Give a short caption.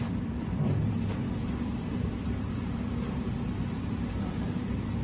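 Steady low hum of commercial kitchen machinery.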